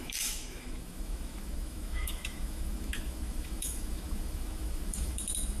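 A few sharp metal clicks from a socket, extension and ratchet being handled and fitted together, then a quick cluster of clicks near the end.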